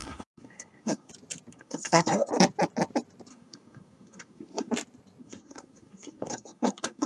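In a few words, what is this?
horse; bison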